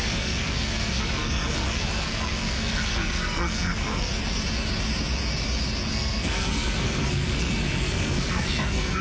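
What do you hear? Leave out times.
Ka-52 attack helicopter's coaxial rotors and twin turboshaft engines heard from inside the cockpit: a loud, steady noise with a constant low hum.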